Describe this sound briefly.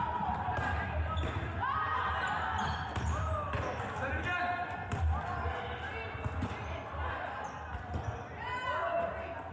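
Volleyballs being struck and bouncing on a hardwood gym floor, many sharp smacks scattered throughout, over the overlapping calls and chatter of players and people at the sidelines, all ringing in a large gym hall.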